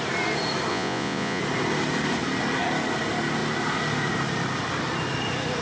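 Steady low rumble of a motor vehicle engine running in the background, a little louder in the middle.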